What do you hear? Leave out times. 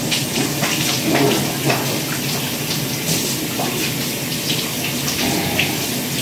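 Kitchen sink faucet running as hands are washed under the stream, with irregular splashing.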